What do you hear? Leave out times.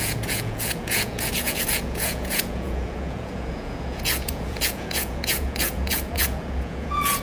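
Hand nail file rasping back and forth over a gel nail extension, shaping its tip.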